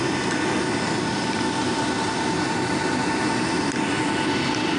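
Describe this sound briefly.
Steady cabin noise of a Boeing 757-300 on the ground before takeoff: the low rumble of the engines at low power with a steady whine, and a few light clicks and rattles.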